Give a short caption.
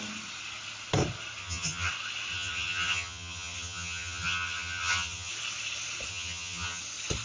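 Chicken pieces sizzling in a frying pan, a steady hiss, while a slotted spatula stirs them and knocks against the pan several times.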